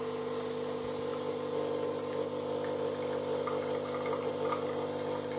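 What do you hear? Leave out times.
Philips HD8847 automatic espresso machine brewing.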